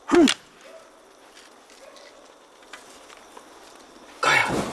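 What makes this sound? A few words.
drone and knocks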